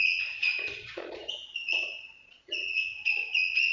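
Chalk squeaking and scratching on a blackboard as words are written: a high, steady squeak broken into many short strokes, each with a brief scratch, with a short pause about two and a half seconds in.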